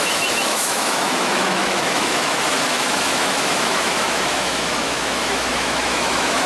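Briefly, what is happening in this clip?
Steady, loud rushing noise of rain and street traffic, with no clear pitch or rhythm.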